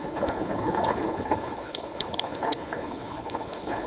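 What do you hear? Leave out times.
Underwater sound picked up by a camera submerged in a canal: a steady muffled rushing of water with scattered small ticks.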